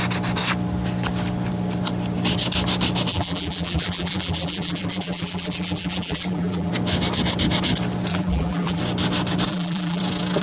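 Sandpaper worked by hand over a pink dental-material bite plate on a metal saxophone mouthpiece, smoothing it: quick back-and-forth strokes, about four a second, with short pauses and lighter, faster rubbing near the end.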